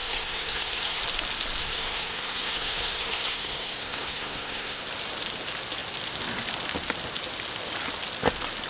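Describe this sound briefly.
Steady rain falling on rocks and water: a dense, even hiss.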